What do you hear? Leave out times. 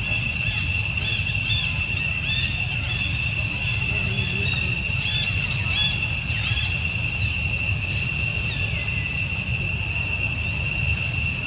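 Steady insect chorus: a continuous shrill drone at two pitches that never breaks, with a few faint short chirps scattered through and a low rumble underneath.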